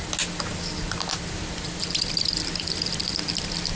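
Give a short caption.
Small plastic model-kit parts dropped into a glass jar of liquid.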